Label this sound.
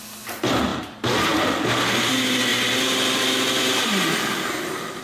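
blender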